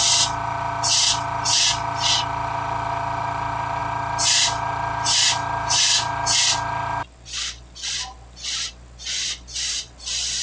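Airbrush spraying skin-tone paint onto a resin miniature in short repeated bursts of hiss, about a dozen triggers, the last one held a little longer. A steady motor hum under them cuts off about seven seconds in.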